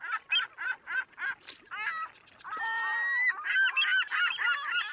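Geese honking: a run of short calls about three a second, one longer held call about three seconds in, then quicker overlapping honks that cut off suddenly.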